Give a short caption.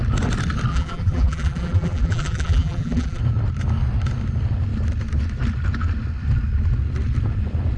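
Wind buffeting the microphone of a camera on a mountain bike descending a dirt trail, with the tyres rolling over dirt and loose rock and the bike rattling and clicking over bumps.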